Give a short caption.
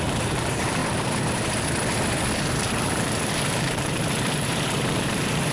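Diesel locomotive engine working hard under power, with a high turbocharger whistle over the engine noise.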